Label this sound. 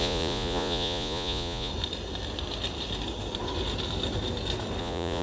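model steam locomotive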